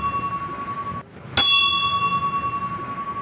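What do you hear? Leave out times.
Brass temple bell ringing.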